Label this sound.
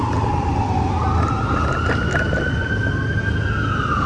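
siren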